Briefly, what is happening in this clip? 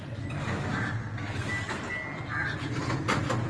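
A bird calling.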